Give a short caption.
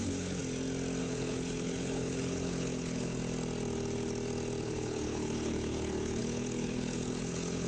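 ATV engine running as the quad drives along a dirt track.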